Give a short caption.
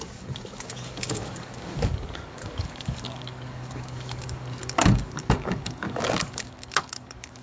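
Handling of a Jeep Wrangler Unlimited's doors.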